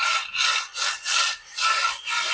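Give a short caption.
Two 1:43-scale RC drift cars driven hard: small electric motors whining and tyres rasping across the surface as the cars accelerate, slide and spin.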